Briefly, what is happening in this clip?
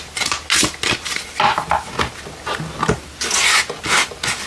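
A deck of oracle cards being shuffled by hand.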